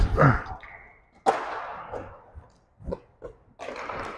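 A heavy thump close to the microphone at the start, then rough scraping of inline-skate wheels and goalie gear on the rink's sport-court floor, in two stretches of about a second each, with a single click between them.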